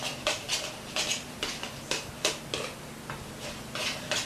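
A paintbrush stirring glue thinned with water in a plastic tub, its handle and bristles knocking and scraping against the sides in quiet, irregular ticks, about two or three a second.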